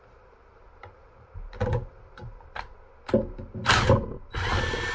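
Cordless impact wrench hammering at a distributor's rotor nut: a few knocks, short bursts about three and a half seconds in, then a run of about a second that cuts off suddenly.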